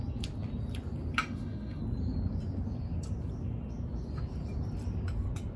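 People eating noodles: scattered short slurps and light clicks of chopsticks and spoons against ceramic bowls, over a steady low background rumble. The sharpest click comes a little under one and a half seconds in.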